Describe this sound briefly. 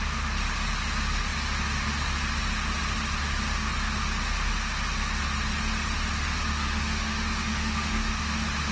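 Light aircraft's piston engine and propeller droning steadily in cruise flight, with a constant rush of air over it.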